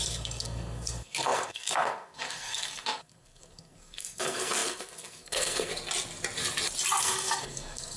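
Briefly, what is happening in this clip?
Kitchen knife chopping chili peppers on a wooden cutting board: irregular sharp knocks of the blade against the board, in several short runs.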